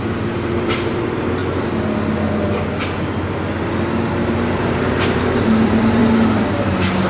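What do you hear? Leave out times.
Heavy diesel trucks, among them concrete mixers and tankers, running through a steep hairpin bend amid passing cars; several overlapping engine notes rise and fall over a steady traffic noise.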